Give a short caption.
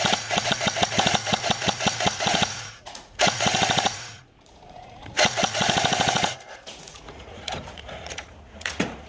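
Airsoft guns firing long full-auto bursts: rapid, even clicking over the whir of the gun's motor. The bursts come in about four runs.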